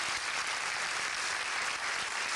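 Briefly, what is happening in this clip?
Audience applauding, a dense steady clapping from a large crowd at the close of a stage performance.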